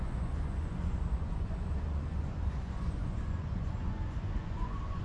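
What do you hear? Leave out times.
Busy city street ambience: a steady rumble of car traffic.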